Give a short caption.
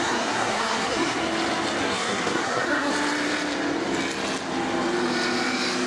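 Several race car engines running hard as a pack of cars passes on the track, overlapping engine notes rising and falling with throttle and gear changes.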